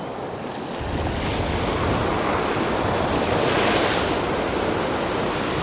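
Ocean surf breaking and washing up the sand, swelling about a second in and loudest a little past the middle.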